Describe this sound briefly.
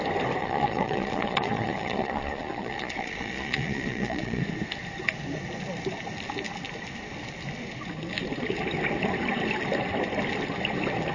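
Underwater ambience heard through a camera's waterproof housing: a steady water hiss and gurgle that swells and fades slowly.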